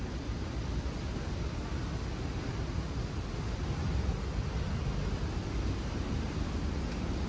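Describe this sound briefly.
Trümmelbach Falls: a strong current of water pouring through a narrow rock gorge, making a loud, steady rushing noise.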